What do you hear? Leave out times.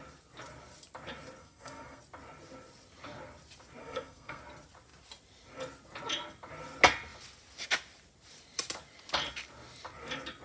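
Sheet-metal panel being rolled back and forth through an English wheel, stretching it into a crown.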